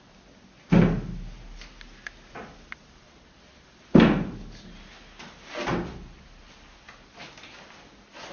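Large painted panel being lowered and set down on the floor, landing with two heavy thumps about three seconds apart, with a few lighter knocks as it is handled.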